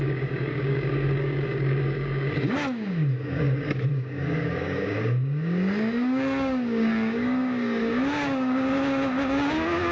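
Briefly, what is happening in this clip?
TracKing RC01b race car's engine heard from inside the cockpit.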